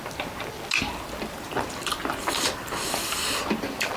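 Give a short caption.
Eating sounds close to the microphone: many short, sharp crunching bites and chewing as a meal of rice, fried chicken and raw salad vegetables is eaten.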